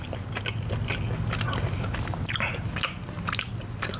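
Close-miked chewing of teriyaki turkey jerky: irregular, sharp mouth and chewing noises. A steady low hum lies underneath.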